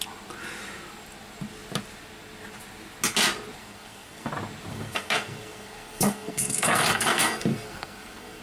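Handling noise from an iPhone 6 logic board and its aluminium housing being moved about on the workbench: a string of separate sharp clicks and light metallic clinks, with a denser rattle from about six and a half to seven and a half seconds in.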